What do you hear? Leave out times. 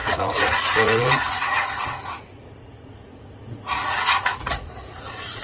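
Metal spoon stirring and scraping coconut milk powder, almond powder and sugar around a metal frying pan of hot ghee, which sizzles.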